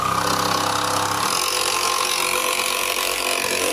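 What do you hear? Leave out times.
Cordless jigsaw running, its blade sawing a round hole through a van's sheet-steel side panel.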